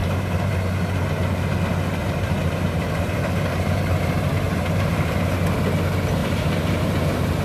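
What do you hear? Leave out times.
Worldstar WS7.0 rice combine harvester's diesel engine and cutting machinery running steadily while harvesting paddy, with a strong low hum.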